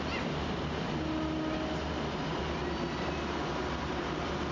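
State Railway of Thailand diesel railcar idling at the platform: a steady low engine rumble. A brief faint pitched tone sounds about a second in.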